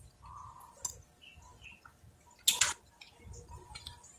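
Eating raw oysters: faint small clicks and wet mouth sounds, with one brief, sharp scrape of a spoon or shell against an oyster shell a little over halfway through.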